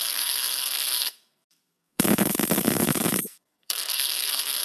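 Homemade high-voltage spark generator buzzing as it fires a rapid stream of sparks across a small gap between two wires. It is built from an automotive relay driving a 1968 Volkswagen Beetle ignition coil, making hundreds of sparks a second. It runs in three bursts with short silent breaks: a steady buzz that stops just over a second in, a louder, rougher burst of about a second, then the steady buzz again.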